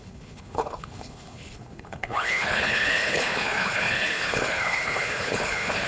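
Handheld electric mixer switched on about two seconds in, its motor whine rising quickly and then running steadily as it beats sugar into creamed butter. A couple of light knocks come before it starts.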